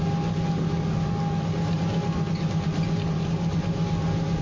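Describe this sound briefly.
Tractor engine running steadily while pulling an in-line ripper through the field, a constant drone with a thinner steady higher tone above it.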